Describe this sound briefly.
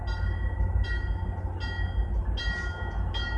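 Commuter rail train moving slowly into a yard: a steady low rumble.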